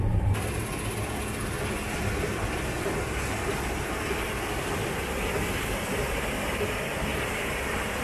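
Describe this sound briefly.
CLAAS LEXION combine harvester running while harvesting grain, with its header reel and cross auger turning through the crop: a steady, heavy low rumble.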